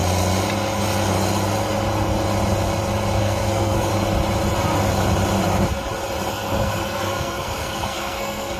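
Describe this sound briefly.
Tracked feller buncher's diesel engine running steadily under load while the machine travels, with a whine that climbs slowly in pitch.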